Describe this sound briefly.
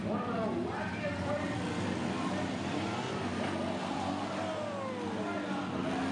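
Engines of several demolition-derby minivans running and revving up and down together, with the pitch rising and falling as the drivers throttle on and off.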